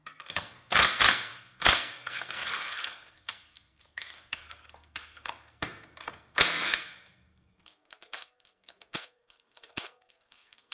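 A cordless impact wrench undoes a car's wheel nuts in several short bursts of hammering, the longest about two seconds in and the loudest about six and a half seconds in. Sharp clicks and taps of nuts and tools being handled follow in the last few seconds.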